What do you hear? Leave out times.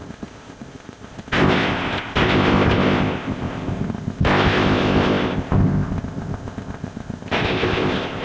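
Military live-fire exercise: repeated gunfire.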